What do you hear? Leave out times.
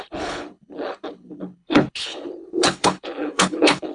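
Small neodymium magnetic balls clicking and snapping together in quick clusters as sheets of them are bent, pressed and attached to a magnet-ball wall. There are brief quiet pauses between the bursts, and a softer rattle of balls shifting against each other.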